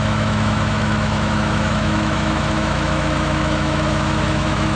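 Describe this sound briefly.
Exmark zero-turn riding mower with a rear grass bagger running steadily while cutting tall grass.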